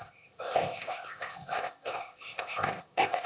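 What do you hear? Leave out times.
Oiled dough being kneaded by hand in a bowl: soft, wet squelching and slapping in irregular pulses.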